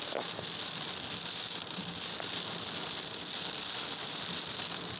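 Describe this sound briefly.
Rain hitting a car's windshield, heard from inside the moving car as a steady hiss.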